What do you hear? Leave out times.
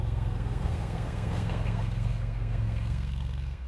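Argo 6x6 amphibious vehicle on freshly fitted plastic snow tracks, driving over packed snow with its engine running steadily.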